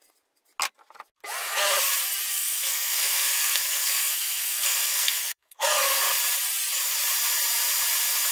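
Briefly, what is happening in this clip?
A power tool runs at full speed in two stretches.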